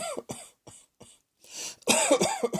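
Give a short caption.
A person coughing in repeated fits of several harsh coughs each.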